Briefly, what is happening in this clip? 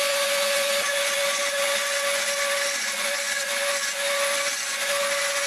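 Dremel rotary tool running with a steady high whine, its diamond burr grinding into stone.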